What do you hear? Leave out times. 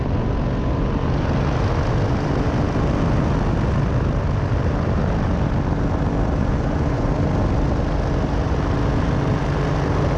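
Powered parachute's engine and propeller running steadily in flight, heard from the seat with wind noise.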